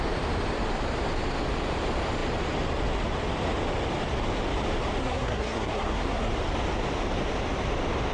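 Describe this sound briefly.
Koosah Falls, a waterfall on the McKenzie River, giving a steady, unbroken rush of falling water.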